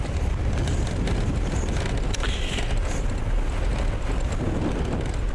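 Motorcycle riding noise: wind buffeting the microphone over the running engine, a loud, steady rumble.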